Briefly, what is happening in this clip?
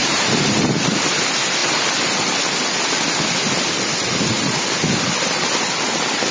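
Rushing floodwater under heavy rain, a steady loud hiss.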